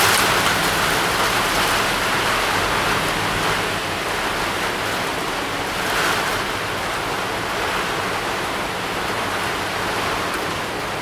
大仁街, Tamsui District - Upcoming typhoon
Upcoming typhoon, Gradually become strong wind and rain
Zoom H2n MS+XY
Tamsui District, New Taipei City, Taiwan, August 2015